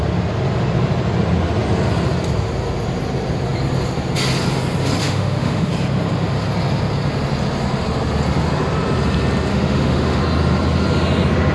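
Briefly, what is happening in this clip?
Scania OmniDekka double-decker bus being thrashed, its diesel engine working hard under load as heard from the upper deck, the engine note shifting a couple of times. Body rattles run through it, with a few sharp knocks.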